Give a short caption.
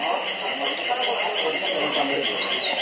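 Tropical forest insects.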